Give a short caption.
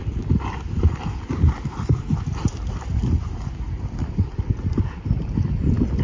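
Ridden dressage horse's hooves striking a sand arena, a steady run of dull thuds.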